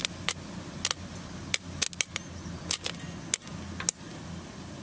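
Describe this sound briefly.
Popcorn kernels popping in a metal pan.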